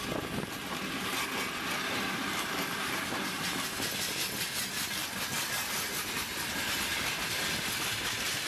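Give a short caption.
An electric freight locomotive.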